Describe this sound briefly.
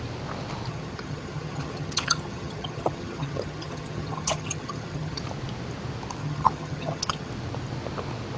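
Close-miked chewing of gummy bears.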